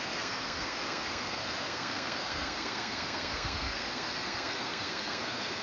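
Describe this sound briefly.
Steady rush of flowing water, as from a stream.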